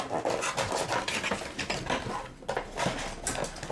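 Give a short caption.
Cardboard and plastic packaging of a trading-card mega box being handled and opened by hand: irregular crinkles, rustles and light taps.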